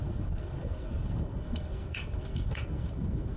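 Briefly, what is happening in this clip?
African grey parrot working a blue plastic bottle cap with its beak and foot: a handful of sharp, scattered clicks of beak on plastic.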